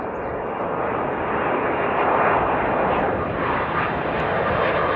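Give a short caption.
Boeing 767 freighter's jet engines on final approach, passing low overhead.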